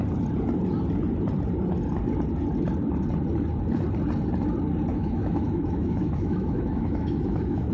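Steady drone of a Boeing 737's jet engines and rushing air, heard inside the passenger cabin as the airliner climbs after takeoff, with a faint steady tone over it.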